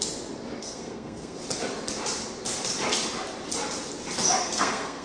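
A dog's claws clicking and skittering on a tile floor in quick, irregular taps as it scrambles, turns and pounces.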